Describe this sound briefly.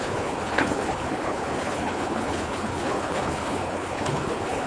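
Steady rush of wind and water heard from the deck of the coastal ship MS Finnmarken under way, with a few short knocks scattered through it.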